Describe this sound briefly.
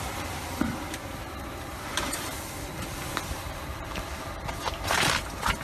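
Handling noises as a freshly caught perch is pulled from the ice hole and unhooked: light clicks and rustling of clothing and line.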